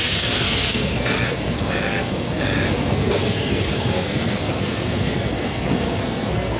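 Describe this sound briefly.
Automatic shirt armhole press machine hissing in bursts against steady machinery noise.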